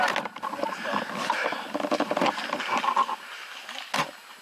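Handling and rustling noise of a scope-mounted airsoft sniper rifle being swung around in undergrowth, with a sharp click about one and a half seconds in and a loud sharp crack about four seconds in.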